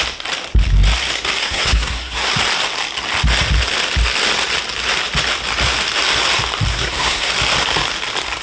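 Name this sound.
plastic bag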